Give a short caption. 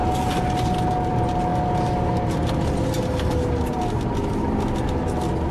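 Paris city bus heard from inside the cabin while under way: a steady drive whine made of several held tones over a low rumble.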